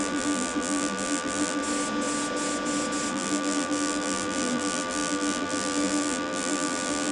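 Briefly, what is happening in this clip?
A small electric motor hums steadily under an even hiss of moving air, typical of a spray-booth fan or airbrush compressor.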